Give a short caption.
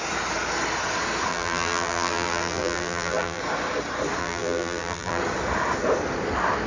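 Wet sandblasting: a pressure washer's dustless blasting nozzle sending a steady hissing spray of water and sand against a rusty steel truck frame, stripping the rust.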